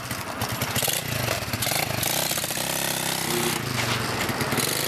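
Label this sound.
motorcycle engine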